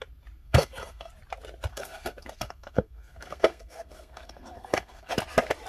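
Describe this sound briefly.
Small plastic jars of flocking powder clicking and clattering as they are pushed out of a cardboard tray insert and set down on a table, with long acrylic nails tapping against them.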